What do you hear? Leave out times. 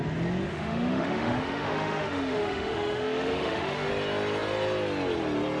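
A Mercedes-Benz C-Class sedan doing a burnout.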